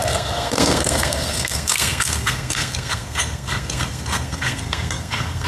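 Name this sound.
angle grinder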